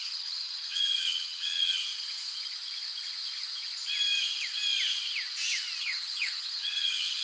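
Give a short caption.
Woodland ambience: birds singing repeated short chirping phrases, some with quick falling notes, over a steady high-pitched insect drone.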